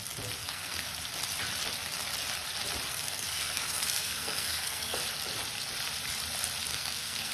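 Chopped vegetables and freshly added tomatoes sizzling steadily in hot mustard oil in a kadhai, stirred with a silicone spatula.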